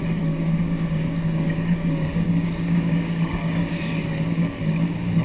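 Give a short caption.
Yamaha WaveRunner jet ski engine running steadily at low speed, a constant even drone with water washing along the hull.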